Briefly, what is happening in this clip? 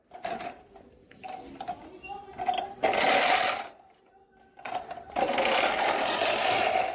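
Manual push reel mower rolled over grass, its spinning cylinder blades cutting as it goes, in several pushes with short pauses between.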